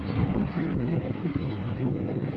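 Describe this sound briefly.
Jet engines of a twin-engine airliner, a Boeing 767, running at climb power as it climbs away after takeoff: a loud, steady rumble that rises and falls unevenly, mixed with gusty wind buffeting the microphone.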